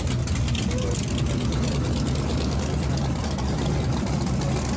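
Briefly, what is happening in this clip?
A drag car's engine idling steadily, with a deep even rumble, under the loud chatter of a crowd.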